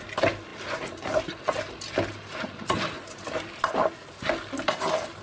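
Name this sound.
stirring spoon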